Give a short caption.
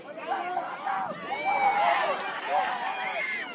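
Raised voices of rugby players and sideline spectators shouting and calling out, several at once and overlapping.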